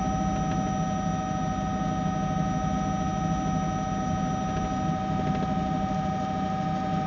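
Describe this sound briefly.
Steady drone of a helicopter: several constant high whining tones over a low hum, unchanging throughout.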